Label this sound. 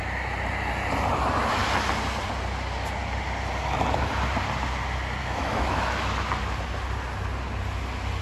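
backhoe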